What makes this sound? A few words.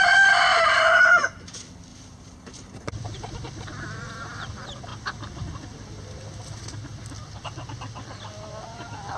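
rooster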